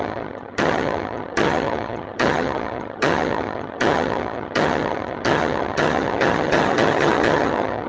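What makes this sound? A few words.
pistol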